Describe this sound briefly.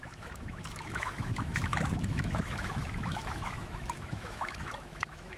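Workshop tool sounds in several short cuts: a long stretch of rough, rasping noise.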